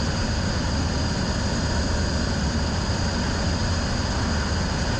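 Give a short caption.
Racing riverboat's outboard motor running steadily at speed, a constant, unchanging engine drone over a heavy low rumble.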